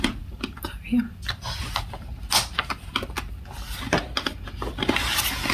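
Scattered small clicks and taps, with one sharp click about two and a half seconds in, then paper rustling near the end as a paperback puzzle book is lifted and its pages flip.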